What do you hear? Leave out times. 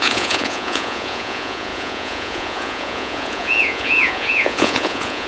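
Bursts of leaf rustling and wing flutter as a large green parrot scrambles and flaps through leafy branches.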